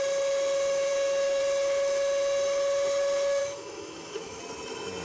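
Mini band saw running with a loud, steady high-pitched whine: the rough noise ("suara kasar") of a badly adjusted machine. About three and a half seconds in, as a hex key turns the adjusting bolt at the wheel and motor mount, the whine drops away and the saw runs quieter and rougher.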